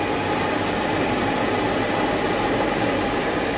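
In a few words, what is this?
soldering machine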